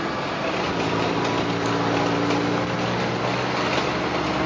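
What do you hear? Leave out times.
Armoured vehicle driving on a dirt track, its engine running steadily under load and shifting in pitch as it moves, with clattering running gear and road noise.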